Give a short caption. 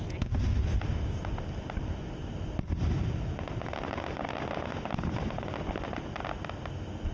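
Aerial fireworks display.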